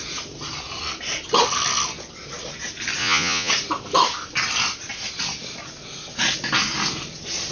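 French bulldog vocalizing in short repeated bursts, some with a brief whining pitch.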